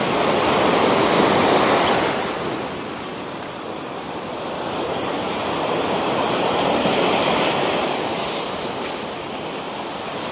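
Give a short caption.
Small ocean waves breaking and washing up a sandy beach in the shallow surf.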